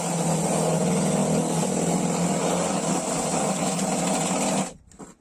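Cordless drill boring into the floor, its motor running steadily under load, then stopping about five seconds in.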